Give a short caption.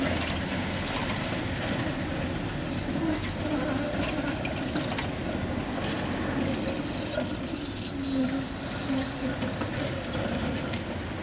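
Electric city trams running through a street junction: steel wheels rumbling and clattering on the rails, mixed with passing car traffic.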